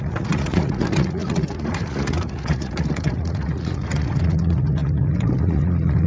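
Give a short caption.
Engine and road noise of a vehicle heard from inside its cabin, a steady low drone.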